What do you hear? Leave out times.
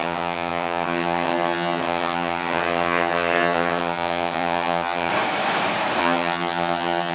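BriscA F1 stock cars' V8 engines idling together with a farm tractor's diesel engine. They make a steady, dense engine noise with a few brief louder moments.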